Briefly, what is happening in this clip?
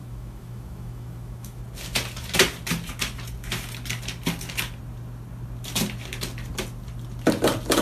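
A crow's feet and beak on newspaper spread over the floor: quick clicking taps and paper rustling in several short clusters, with quiet gaps between.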